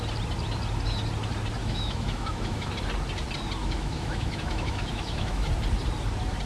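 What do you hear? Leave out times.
Birds calling with many short, quick chirps and clicks over a steady low rumble.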